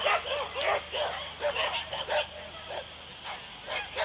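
Beagle barking repeatedly in quick short barks, about three a second, with a brief lull about three seconds in before the barking picks up again.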